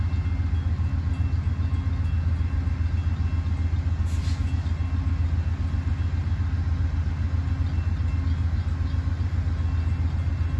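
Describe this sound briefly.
Amtrak train led by a GE P42 diesel locomotive, a steady low rumble with faint steady tones above it.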